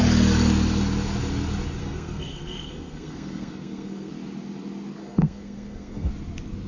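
Motor scooter passing close by, its engine loud at first and then fading away over a couple of seconds, leaving a low road hum. About five seconds in there is a single sharp knock.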